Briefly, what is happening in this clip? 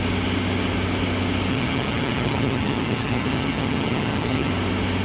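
DE10 diesel locomotive's V12 diesel engine idling steadily with a low, even drone.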